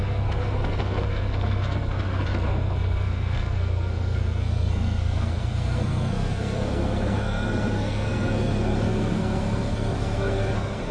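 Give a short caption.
Quad bike (ATV) engine running steadily under way, a low drone with wind and road noise on the camera microphone.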